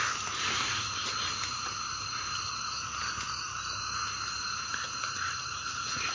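Steady chorus of night insects such as crickets, several high, even pitches layered together, with a few faint rustles.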